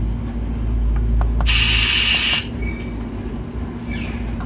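Small speaker on a car USB MP3 player amplifier giving FM radio static: a steady hiss for about a second that cuts off suddenly, after a few sharp clicks of the front-panel buttons, over a steady low hum from the amplifier.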